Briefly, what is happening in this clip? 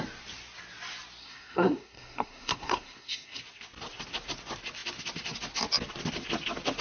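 Rusty steel parts of a vintage tape gun (frame plates, bracket, spring and nuts) being handled and taken apart by gloved hands on a wooden workbench: a scattered series of metal clicks and knocks.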